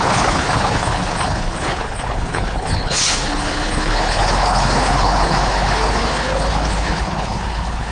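A heavy road vehicle running, with a short hiss of air about three seconds in and an engine note that rises in pitch a second or so later.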